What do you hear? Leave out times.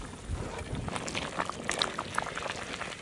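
Crab curry bubbling in a clay pot, with the knock and scrape of a ladle stirring it.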